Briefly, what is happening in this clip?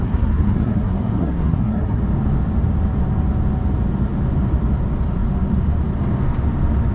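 Car driving in rain: steady low engine and road noise.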